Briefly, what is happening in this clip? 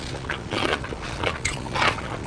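Close-up mouth sounds of a person eating sushi: wet chewing and lip-smacking in short irregular clicks. A steady low hum runs underneath.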